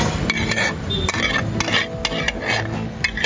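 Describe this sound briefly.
Metal spatula scraping and tapping against a metal pan as sauced pasta is pushed out into an aluminium foil tray: a run of irregular scrapes and clinks.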